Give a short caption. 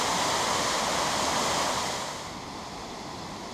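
Rushing roar of mountain waterfalls pouring over rock, a steady noise with no pitch.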